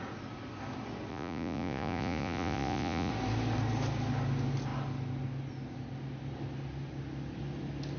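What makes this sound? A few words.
engine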